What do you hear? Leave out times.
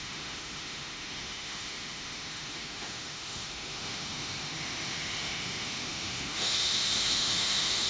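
Automatic bottled-water filling and capping line running, with a steady high hiss over the machinery.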